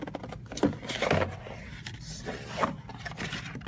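Cardboard box handled and turned over on a wooden table: scrapes and a few sharp knocks, the loudest about a second in.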